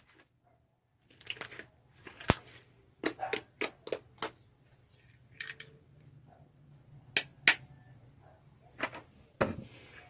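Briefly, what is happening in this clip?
Soft white slime, mixed with makeup, being kneaded and pressed by hand, giving short sharp clicks at irregular intervals as it is squeezed.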